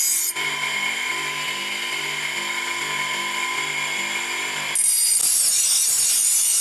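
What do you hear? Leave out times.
An electric grinder's abrasive disc running against the steel of a rusty cleaver blade, grinding off rust. A steady whine is broken by several louder, harsher stretches where the disc bites harder into the metal.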